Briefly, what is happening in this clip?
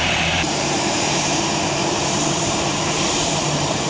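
Twin turbofan engines of an Airbus A320-family airliner running at taxi power: a steady jet roar with a thin high whistle.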